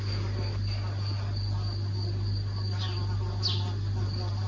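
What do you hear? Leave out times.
Crickets chirring faintly and steadily in a high continuous tone, over a steady low hum, with a few short high chirps now and then.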